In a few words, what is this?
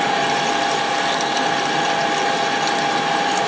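metal lathe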